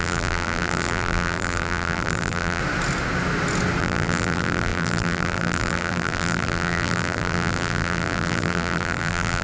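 Socket ratchet clicking in a steady rhythm, about two strokes a second, as it backs out a bolt under a car, over a steady background hum.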